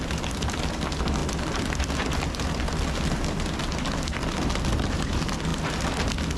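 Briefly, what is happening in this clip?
Steady hiss and spatter of a tuna boat's water sprayers jetting onto the sea surface, which sounds like rain, over the steady low drone of the boat's engine.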